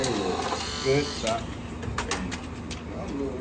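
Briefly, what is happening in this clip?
Battery-powered money gun whirring as it fires a stream of paper bills.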